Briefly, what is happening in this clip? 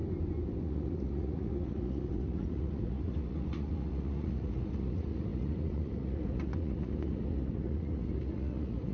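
Steady cabin noise inside an Airbus A320-family jet airliner in flight: a deep, even rumble of the engines and airflow, with a few faint clicks.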